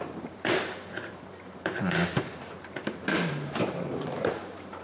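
About half a dozen sharp clicks and knocks of a small screwdriver and iPhone 11 parts being handled and set down on a work mat, the loudest about half a second in.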